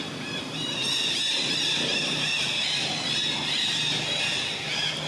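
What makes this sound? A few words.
bird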